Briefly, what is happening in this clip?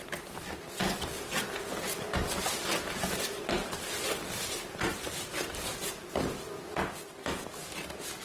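Bread dough being kneaded by hand on a floured wooden board: irregular knocks and thuds as the dough is pressed and pushed against the wood, with rubbing and squishing between them. A faint steady hum runs underneath.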